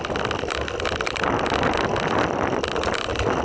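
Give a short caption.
Mountain bike riding over a dirt trail: tyres rolling on loose ground with dense, irregular rattling, clicks and knocks from the bike jolting over bumps.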